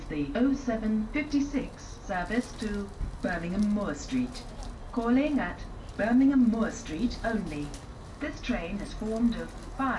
Soundscapes > Urban
A recording at a Train station.
outdoor, train, urban, recording, interior, PA, tannoy, field